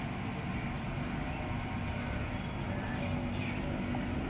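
A steady low hum of a distant engine.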